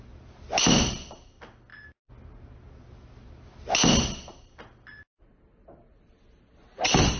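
Golf driver striking a ball off a hitting mat, three separate shots about three seconds apart, each a sharp crack that dies away within half a second. A faint short ping follows about a second after each shot.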